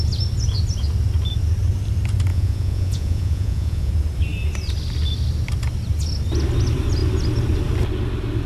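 Birds chirping over a steady low rumble. About six and a half seconds in, the steady drone of a distant diesel freight train's engines comes in as the train approaches.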